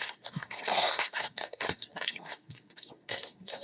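Cellophane wrapper of a trading-card cello pack crinkling and tearing as it is worked open by hand, a rapid run of crackles loudest near the start and about a second in, tapering off toward the end.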